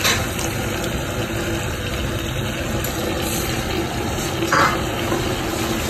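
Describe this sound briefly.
Chicken pieces frying and sizzling in a metal pan, stirred with a slotted metal spatula that scrapes and clicks against the pan.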